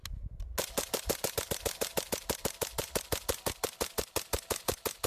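Suppressed IWI X95 Tavor bullpup rifle in 5.56 with an OSS HX-QD suppressor firing a fast, even string of supersonic rounds, a magazine dump at about five shots a second. It starts a little under half a second in.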